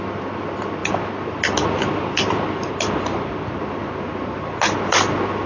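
Computer keyboard keystrokes: a short word typed in a few quick, uneven taps, then two louder key clicks about five seconds in.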